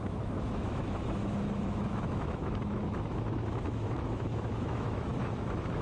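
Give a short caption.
Stock car engine running hard under racing load, heard from an onboard camera with heavy wind noise on the microphone.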